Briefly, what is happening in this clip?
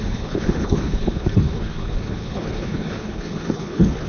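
Steady low rumble with scattered light knocks and clicks as a caught catfish is handled and unhooked in an aluminium boat.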